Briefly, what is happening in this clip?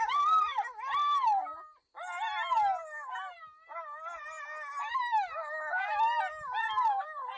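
A short blast from a handheld air horn can.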